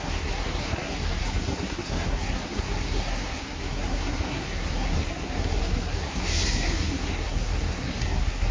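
Wind buffeting the microphone over the low rumble of a South Western Railway electric train moving through the station, with a short hiss about six and a half seconds in.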